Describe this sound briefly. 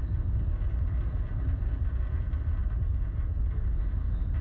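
Wire shopping trolley's wheels rolling over a hard supermarket floor: a steady low rumble, heard from on the trolley itself.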